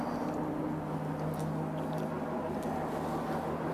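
A motor vehicle engine running steadily, a low even hum over a rumble of road traffic.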